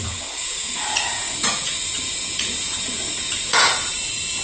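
Spoons clicking and scraping on metal plates of rice while eating: a few separate clinks, the loudest near the end, over a steady high hiss.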